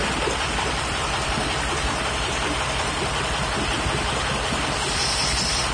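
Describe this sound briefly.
1947 Murphy diesel engine idling steadily.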